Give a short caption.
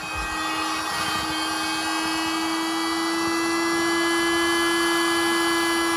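Electric 12-volt air pump running steadily with a motor hum, blowing air into an inflatable floor cube of an air-mattress kit.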